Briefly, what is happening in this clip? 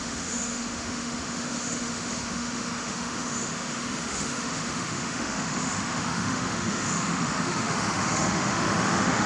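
A road vehicle passing by.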